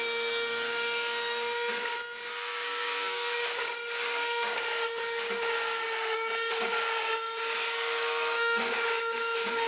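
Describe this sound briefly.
Router spindle of a Phlatprinter MKII foam-cutting CNC machine whining at a steady pitch as it cuts a foam sheet, with the hiss of the bit through the foam.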